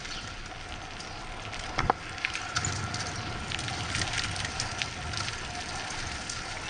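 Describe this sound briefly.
Bicycle rolling over a brick-paved alley: tyres rumbling on the bricks with a constant clatter of small rattles and clicks.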